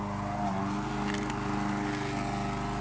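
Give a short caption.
A Troy-Bilt push mower's small single-cylinder engine runs steadily while cutting grass.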